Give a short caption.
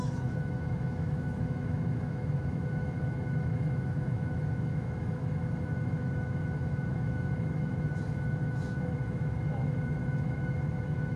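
Steady cabin drone inside a Boeing 737 MAX 8, with a few steady whining tones over a low rumble.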